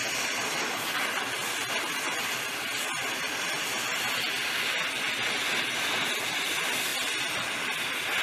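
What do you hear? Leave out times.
Gas brazing torch flame hissing steadily as it heats a copper tubing coil.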